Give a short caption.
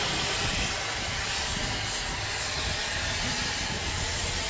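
Steam locomotive venting steam: a loud, steady hiss.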